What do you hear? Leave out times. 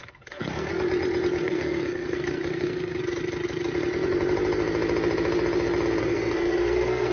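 Husqvarna YTH 2042 riding mower's 20 hp engine cranked in two short bursts.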